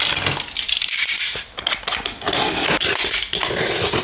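A few clicks and knocks as a box cutter is picked up. Then, from about two and a half seconds in, the blade cuts through the sealing tape on a cardboard box with a steady scratchy noise.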